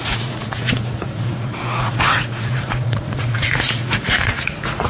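Pages of a paperback picture book being turned by hand: soft paper rustles and crinkles, with a faint low hum underneath that stops about four seconds in.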